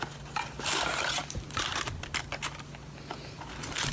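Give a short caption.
Paper wrapping crinkling and rustling with scattered small clicks as a packaged item is unwrapped by hand.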